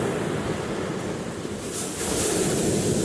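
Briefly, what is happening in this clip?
Sea waves breaking and washing up a pebble beach, the surf swelling and easing in about four surges.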